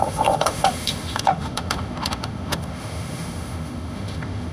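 Ratcheting combination wrench clicking in short irregular runs as it is worked back and forth on a hex nut, loosening it, with a few sharper metal clinks. The clicking stops about three seconds in.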